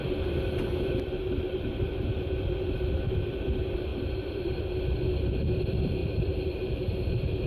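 A vehicle running: a steady low rumble with a constant hum over it.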